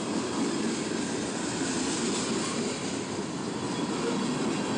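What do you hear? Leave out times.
Manifest freight train cars, a tank car and centerbeam flatcars, rolling past at close range: loud, steady noise of steel wheels running on the rails.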